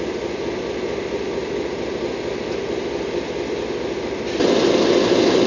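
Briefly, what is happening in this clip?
DE10 diesel-hydraulic locomotive's engine idling steadily. The sound changes abruptly a few times, and in the later part a steady high hiss sits over the engine.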